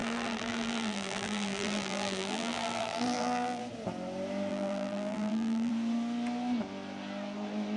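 Citroën C2 rally car's four-cylinder engine at high revs as it passes and pulls away. The pitch climbs and then drops sharply at each upshift: about three and a half seconds in, about six and a half seconds in, and near the end.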